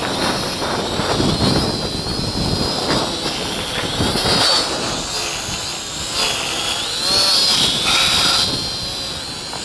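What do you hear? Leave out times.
Holy Stone HS110D quadcopter's small motors and propellers whining high as it hovers in strong wind, the pitch wavering constantly.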